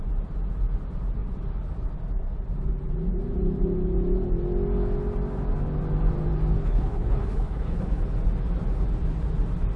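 Lexus LC 500's 5.0-litre 2UR-GSE V8 under full throttle in manual mode: the engine note climbs about one and a half to two and a half seconds in, then holds at one pitch for several seconds at redline, on the rev limiter, because the car does not upshift by itself. A steady low rush of wind and road noise runs underneath.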